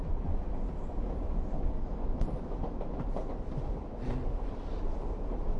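Underground train running, heard from inside the carriage: a steady, loud rumble of wheels and car, with a few faint clicks.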